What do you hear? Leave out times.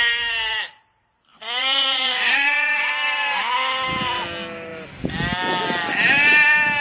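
Sheep bleating.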